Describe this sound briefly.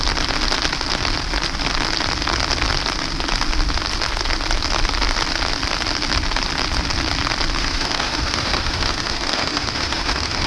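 Steady rain falling, with many small drop ticks on a nearby surface, over a low rumble of wind on the microphone.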